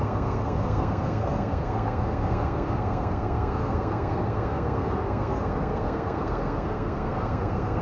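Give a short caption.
Docklands Light Railway train accelerating away from a station and running on through a tunnel, heard from inside the carriage.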